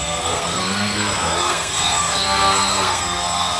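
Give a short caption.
3D-T63 foam radio-controlled 3D plane hovering in a prop hang, its motor and propeller buzzing with a pitch that rises and falls constantly as the throttle is worked to hold the hover, over a thin high whine.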